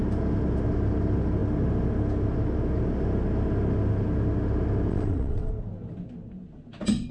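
Fat Truck amphibious all-terrain vehicle's engine running steadily, heard from inside its cab, then shut off about five and a half seconds in and running down. A sharp loud knock follows near the end.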